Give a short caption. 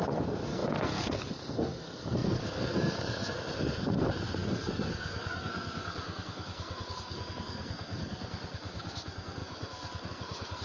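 Yamaha R15 motorcycle's single-cylinder engine running while the bike is ridden slowly over a rough road.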